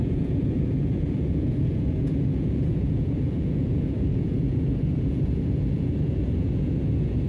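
Cabin noise inside a jet airliner in flight: a steady, even hum of the engines and rushing air, heaviest in the low range.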